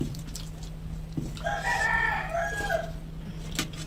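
A rooster crowing once, a call of about a second and a half near the middle, with a few soft clicks of fingers against a steel plate.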